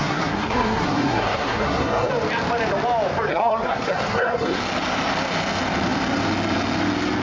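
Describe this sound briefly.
A pack of Ford Crown Victoria stock cars with V8 engines racing on a dirt oval, engines running hard with pitch sweeping up and down as cars pass and lift for the turns.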